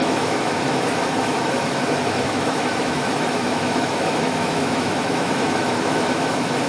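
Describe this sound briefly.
Steady mechanical hum with an even rushing noise and a few faint held tones under it.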